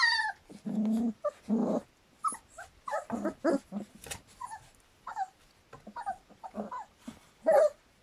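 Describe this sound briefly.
Litter of three-week-old standard poodle puppies calling as they play-wrestle: many short, high puppy cries and yips, some sliding down in pitch, overlapping one after another.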